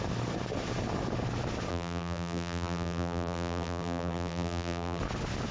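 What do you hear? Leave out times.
Small motorboat under way: the engine's steady low drone under the rush of water along the hull, with wind buffeting the microphone throughout.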